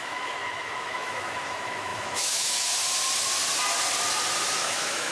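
Electric light-rail train moving along the platform, with a steady whine of several tones. About two seconds in, a loud hiss cuts in suddenly and carries on.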